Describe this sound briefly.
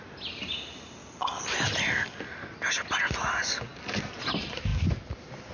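Short high bird chirps in woodland, mixed with knocks and clicks from a phone being handled.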